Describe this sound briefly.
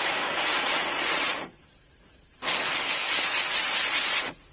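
A 'six wheel' Diwali firecracker, a spinning ground wheel of linked fountain tubes, firing its tubes one after another.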